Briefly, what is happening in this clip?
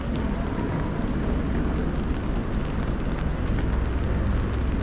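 Rainy city street ambience: a steady hiss of light rain and wet traffic, with faint scattered drop ticks.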